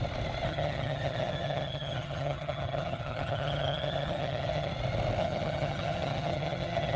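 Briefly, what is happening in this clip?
Remote-control car running, heard from a camera mounted on the car: a motor whine that rises and falls with speed over a steady drivetrain and tyre rumble.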